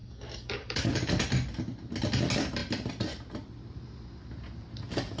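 Small hard parts clicking and knocking as a pro scooter's rear wheel, spacers and axle are fitted into the deck's rear dropouts. A quick, dense run of clicks fills the first few seconds, then a few more come near the end.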